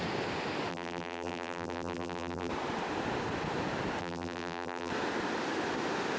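Pacific Ocean surf breaking and washing up the beach: a steady, unbroken rush of white-water noise.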